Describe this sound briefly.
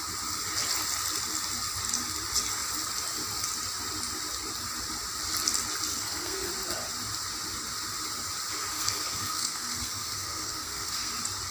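Chayote pakoda fritters deep-frying in hot oil in an iron kadai: a steady sizzle full of small crackles.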